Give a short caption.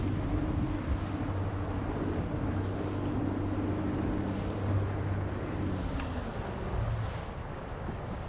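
The boat's engine running steadily as it moves closer.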